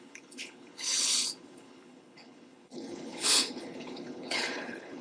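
A person eating quietly: three short breaths through the nose between bites, with faint small mouth clicks.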